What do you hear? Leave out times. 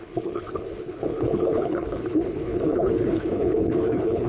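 Muffled underwater sound of seawater sloshing and gurgling past the camera, with scattered clicks and crackles.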